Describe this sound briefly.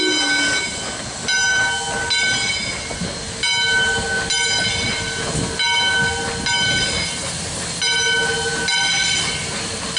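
Steam whistle of 2-8-2 Mikado steam locomotive no. 40 sounding the grade-crossing signal: two long blasts, a short and a long, each a chord of several notes. Steam hisses as the locomotive passes. A bell rings at an even pace.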